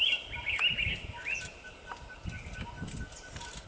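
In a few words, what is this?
bird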